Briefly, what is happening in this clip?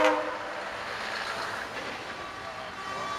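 Air horns on a convoy of passing heavy trucks, sounded in a series of long blasts and short toots.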